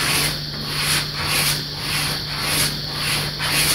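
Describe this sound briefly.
Straight razor stropped on a red latigo leather hanging strop for finishing.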